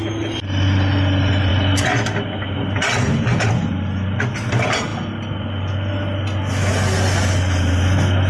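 Komatsu hydraulic excavator's diesel engine running steadily, with a few sharp clanks between about two and five seconds in.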